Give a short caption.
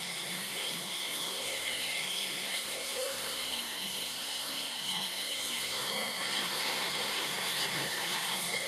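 Small DeWalt die grinder spinning a blue polishing buff against the aluminium combustion chamber of a cylinder head, with a steady high whine and a rubbing hiss as the chamber is polished to a high shine.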